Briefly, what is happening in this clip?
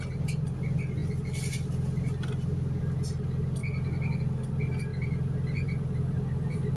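Inside the upper deck of a New Routemaster hybrid bus on the move: a steady low drone from the drivetrain and road.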